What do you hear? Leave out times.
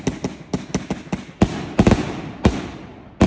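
A La Bruja 200-shot salute firework cake firing in rapid succession.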